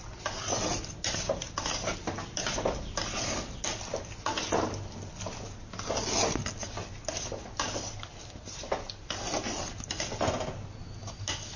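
Wooden slotted spatula stirring and scraping cauliflower masala in a clay pot, with irregular scrapes and knocks against the pot. One sharper knock comes a little past the middle.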